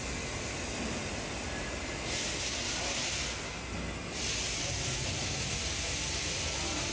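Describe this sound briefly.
Steady hissing noise over a low rumble.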